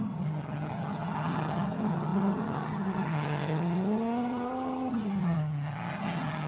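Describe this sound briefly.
Nissan Silvia S14 drift car's engine revving hard, its pitch swinging up and down over and over as the driver works the throttle through a drift run.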